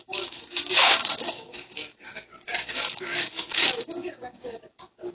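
Thin plastic packaging around a pack of craft foam sheets being torn open and crinkled by hand, with the loudest rip about a second in and more crinkling a few seconds later.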